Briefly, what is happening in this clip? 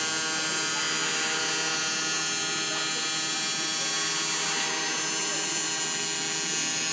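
YAG laser cutting machine cutting sheet metal: a steady mechanical whine in several tones over a hiss.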